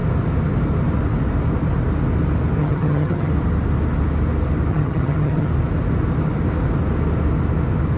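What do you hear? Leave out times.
Steady cabin noise of an Airbus A320 in flight at altitude, heard from a window seat over the wing: the constant rush of the jet engines and airflow with a low, even hum underneath.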